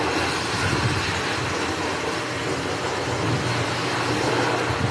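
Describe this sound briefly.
Pet grooming blower (high-velocity dryer) running steadily, a loud rush of air from its hose blown through a dog's thick coat.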